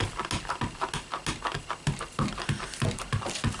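A Crumb Cake ink pad being tapped again and again onto a clear-mounted Buffalo Check background stamp, giving a run of light plastic taps about three a second as the stamp is inked.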